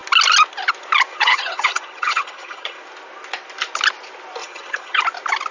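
Plastic timing belt cover being handled and fitted into place on the engine: irregular clicks, scrapes and light rattles, loudest about half a second in.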